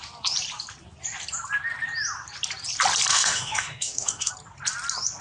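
Water splashing and dripping as wet young macaques climb out of a stone pool, with the biggest splash about three seconds in. Short squeaky calls that arch up and down in pitch come between the splashes.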